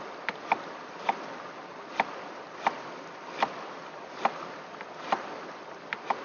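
Knife slicing an onion into lengthwise strips, a sharp tap on the cutting board with each stroke, about one a second, over the steady rush of a river.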